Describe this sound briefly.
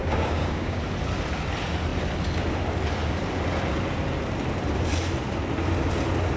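Liebherr demolition excavators' diesel engines running steadily, with scattered sharp cracks and knocks of concrete being crushed and broken by their hydraulic jaws.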